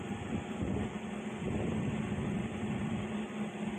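Steady low rumble of a moving train heard from on board, with a constant hum underneath.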